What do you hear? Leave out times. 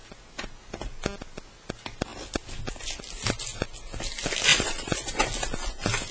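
Cellophane wrap crinkling and tearing as it is peeled off a small cardboard box, with many small clicks and taps from handling the box.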